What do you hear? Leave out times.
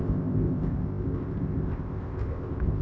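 Steady rumble of road traffic going by, swelling and fading as vehicles pass.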